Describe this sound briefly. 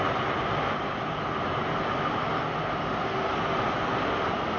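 Heavy diesel engine of a semi-tractor running steadily while the truck moves slowly, echoing in a large hall.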